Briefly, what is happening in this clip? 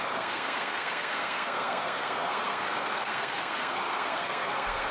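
Small artificial waterfall splashing steadily down a rock wall, a constant rushing hiss.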